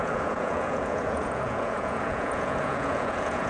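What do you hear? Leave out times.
Steady rush of wind and road noise at a handlebar-mounted camera on a Citycoco Skyboard BR30 electric scooter accelerating on a straight to about 50 km/h, with a faint steady whine underneath.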